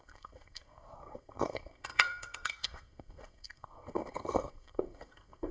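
Close-up eating sounds: wet chewing of a mouthful of soft stuffed cucumber and pork soup, with small mouth clicks. A spoon clinks against the china bowl with a short ring a little after two seconds in.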